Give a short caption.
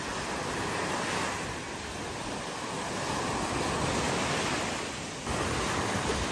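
Small waves breaking and washing up a sandy shore, with wind buffeting the microphone.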